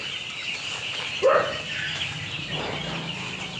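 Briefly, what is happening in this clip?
A large flock of young broiler chicks peeping all at once, a dense, steady high chirping.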